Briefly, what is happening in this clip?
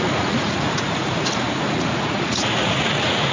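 Steady rushing of a fast-flowing river.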